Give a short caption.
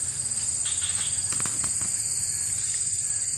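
Insects droning in a steady, high, even buzz, with a few short knocks and rustles close by.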